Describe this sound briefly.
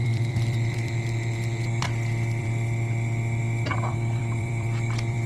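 Electric cooktop under a pan giving a steady electrical hum with a high whine.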